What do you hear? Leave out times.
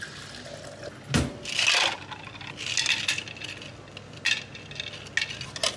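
Bubble tea being made at a counter: plastic cups, a shaker and tools clicking and knocking on the wooden counter, with liquid pouring.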